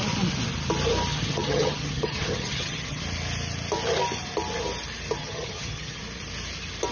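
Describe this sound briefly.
Potatoes coated in masala sizzling in oil in a metal wok, with a metal spatula scraping and tapping the pan as they are stirred.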